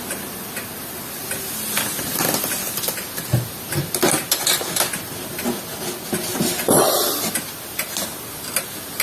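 Antique pendulum wall clock ticking faintly and steadily. A few louder knocks from handling of the wooden case come in the middle, the loudest about six and a half seconds in as the case door is opened.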